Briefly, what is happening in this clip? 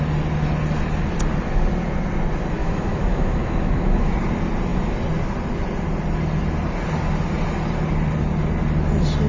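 A car engine running with low road rumble, heard from inside the cabin as the car moves off and drives along a road.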